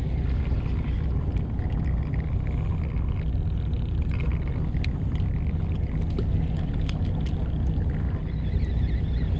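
Fishing boat's engine running, a steady low drone, with a few faint ticks in the middle.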